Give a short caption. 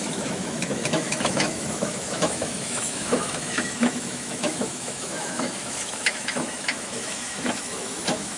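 Narrow-gauge steam tank locomotive No. 759 coming in slowly, its steam hissing, with scattered clanks and knocks from the running gear and rails.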